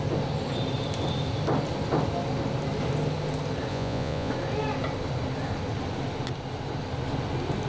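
Samosas shallow-frying in hot oil in a non-stick pan, the oil sizzling steadily over a low hum. A spatula knocks against the pan a couple of times about two seconds in and once more later as the samosas are turned.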